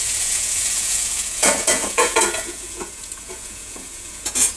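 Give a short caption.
Tomato-onion masala frying with a steady sizzle in a nonstick pan as a spatula stirs and scrapes it.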